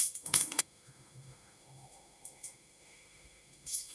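Fish egg fritters shallow-frying in hot oil: sharp crackling pops of spattering oil for just under a second, then a quiet stretch with a faint low hum, with the crackling back near the end.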